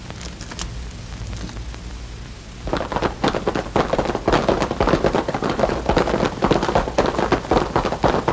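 Galloping hoofbeats of several horses, a fast, dense clatter that starts about two and a half seconds in after a short quiet stretch.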